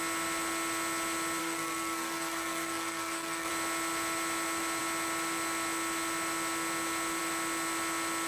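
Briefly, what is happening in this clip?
Electric motor and propeller of a Skywalker FPV plane in flight, heard from on board: a loud, steady drone with a clear pitch and a thin high whine alongside.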